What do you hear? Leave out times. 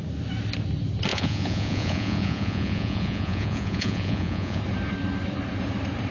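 A car engine runs with a low, steady rumble that slowly fades. A few sharp clicks come over it.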